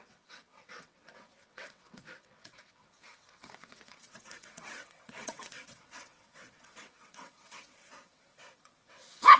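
Dogs panting hard during rough play, quick rhythmic breaths at about two to three a second. Near the end one dog gives a single loud, sharp bark.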